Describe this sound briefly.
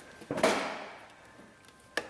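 Pliers and a plastic engine wiring harness clicking and knocking against the engine as the harness is worked loose and moved aside: four sharp knocks.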